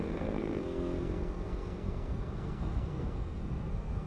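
Motorcycle engine running under way, heard from the rider's camera with wind rumble on the microphone. The engine's steady note is clear for the first second or so, then sinks into the wind and road noise.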